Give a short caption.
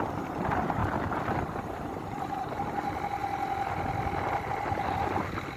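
Motorcycle engine running while riding, with a steady whine over the engine and road noise.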